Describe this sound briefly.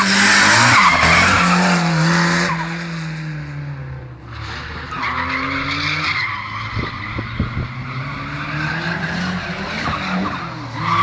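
Cosworth-engined BMW E36 drifting: the engine revs rise and fall again and again as the throttle is worked, with the tyres squealing and skidding on the tarmac.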